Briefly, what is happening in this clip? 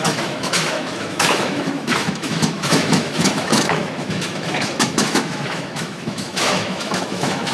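Table football in play on a Bonzini babyfoot table: irregular sharp clacks and knocks of the ball striking the players and table walls, with rods sliding and rattling.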